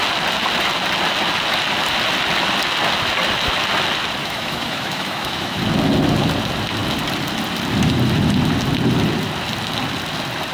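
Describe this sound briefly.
Hail mixed with rain pelting pavement, cars and ground: a dense, steady clatter of small impacts.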